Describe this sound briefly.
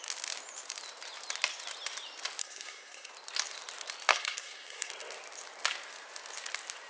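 Christmas tree burning in a metal drum.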